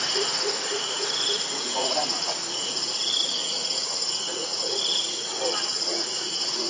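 Chorus of forest insects: a steady high-pitched drone with a pulsing trill that swells and fades about once a second.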